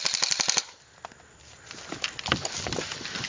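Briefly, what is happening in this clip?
Airsoft rifle firing one sustained full-auto burst.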